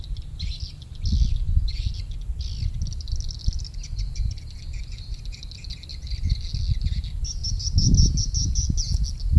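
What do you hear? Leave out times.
Swiftlets twittering in a dense, fast chatter of high chirps from a swiftlet house.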